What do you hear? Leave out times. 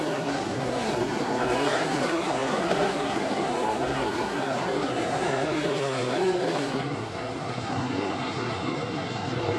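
A field of dirt late model race cars running laps, several V8 engines at high revs at once. Their pitches rise and fall as the cars accelerate down the straights and lift for the turns.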